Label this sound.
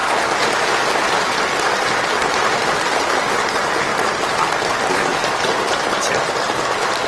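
applause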